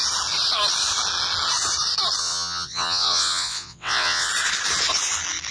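Kingfisher nestlings calling to beg for food: a continuous harsh rasp with short falling squeaks repeating roughly every second, broken by two brief dropouts near the middle.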